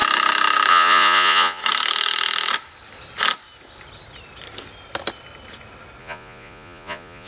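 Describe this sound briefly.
Cordless drill driving three-inch exterior deck screws through a wooden cleat hanger into a tree trunk. It runs in several bursts.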